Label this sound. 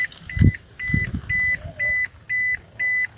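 car chime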